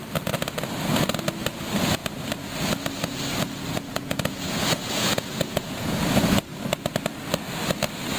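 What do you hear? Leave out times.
Fireworks going off in rapid succession.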